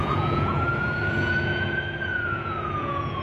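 Emergency vehicle siren wailing over street noise: one slow rise in pitch to a peak about halfway through, then a slow fall. The sound cuts in abruptly just after the start.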